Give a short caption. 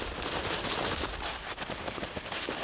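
Boots crunching and scuffing through snow, with clothing and pack rustling, as someone climbs on foot.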